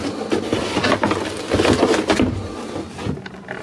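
A few knocks and rustles from handling and moving about, loudest about a second and two seconds in.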